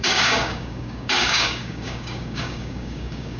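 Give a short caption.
Barn-door flaps being fitted and adjusted on an LED video panel light: half a dozen sharp clacks with short rattles.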